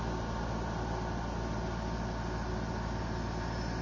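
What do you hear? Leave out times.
A steady, unchanging engine-like hum with a low rumble and a constant tone.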